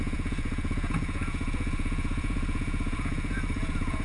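ATV engine idling steadily, with an even, rapid firing beat that does not change.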